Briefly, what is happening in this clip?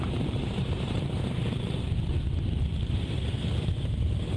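A long column of Harley-Davidson V-twin motorcycles passing slowly, their engines rumbling steadily, with bikes revving up and down here and there.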